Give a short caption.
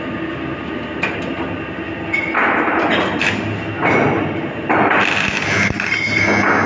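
Electric arc welding: a steady hum from the welding machine.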